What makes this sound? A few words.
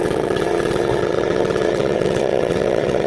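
chainsaw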